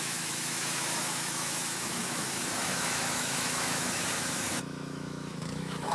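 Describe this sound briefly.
Pressure washer spraying a high-pressure jet of water onto the rusty sheet-metal body of a 1965 VW Beetle, a steady hiss of spray on metal.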